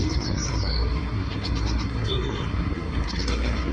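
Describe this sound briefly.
Birds chirping.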